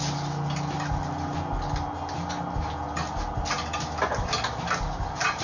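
Scattered light taps and crinkles as a small packet of fresh yeast is opened and handled on a wooden cutting board, over a steady low hum.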